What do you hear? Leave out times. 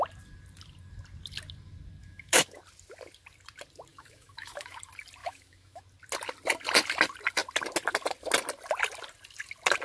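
Carp feeding on bread at the water's surface.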